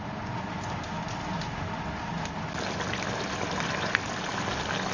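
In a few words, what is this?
water tap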